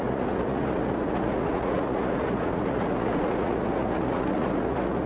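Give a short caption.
Loud, steady wind rush buffeting the microphone of a camera on a moving vehicle, mixed with road and traffic noise.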